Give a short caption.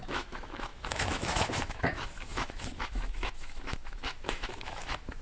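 Close-miked eating of spicy fire noodles: a mouth slurping and chewing the noodles, with a dense run of small wet clicks and smacks.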